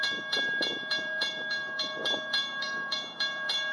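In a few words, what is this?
crossing bell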